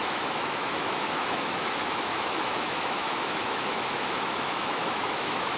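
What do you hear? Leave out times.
Fast mountain creek rushing and tumbling over rocks.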